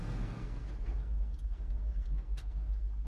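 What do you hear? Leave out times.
Pickup truck engine and road rumble heard from inside the cab.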